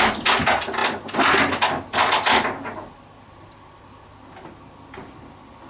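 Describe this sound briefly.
Beko WMP511 front-loading washing machine tumbling its load in the wash: wet clothes slapping and water sloshing in the drum in a run of splashy thuds.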